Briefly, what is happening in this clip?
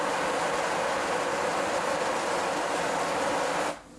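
Standing Disneyland Railroad steam locomotive No. 1, the 4-4-0 "C.K. Holliday".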